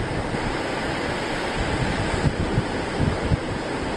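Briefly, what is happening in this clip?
Wind buffeting the microphone in gusts over the steady wash of surf breaking on the beach.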